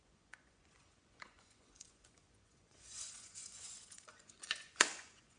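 Hard plastic flower-shaped toy container handled and pulled apart: a few light clicks, then rustling and scraping plastic for a couple of seconds, ending with a sharp click about four and a half seconds in.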